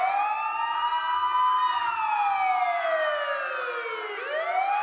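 A siren wailing: its pitch rises over about two seconds, falls slowly, and starts rising again near the end.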